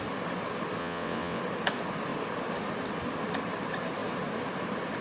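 A drinking glass pressed rim-down and twisted in crushed sugar and chilli powder on a glass plate: faint gritty scraping and small glass-on-glass clicks, with one sharper click about one and a half seconds in, over a steady fan-like hiss.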